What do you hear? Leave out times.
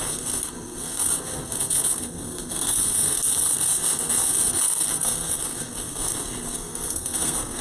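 Ribbon and artificial pine needles rustling and crinkling as hands push a pick into a bow, with a few light knocks, over a steady low hum.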